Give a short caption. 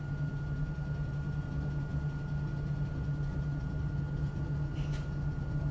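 Hakone Tozan Railway Moha 1 electric car standing still, its onboard equipment giving a loud, steady low hum with a thin, even high whine over it.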